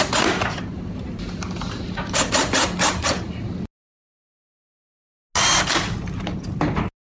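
A 10.8 V cordless drill/driver driving screws into the plastic frame and fan-motor cover of a wall-type air-conditioner indoor unit: a steady motor hum with scraping, and a quick run of sharp clicks in the middle. It comes in two spells, the second shorter.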